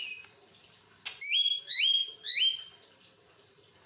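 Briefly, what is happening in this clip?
Javan myna singing without a pause: rapid dry clicking rattles and harsh chatter, broken by loud short whistles that fall in pitch.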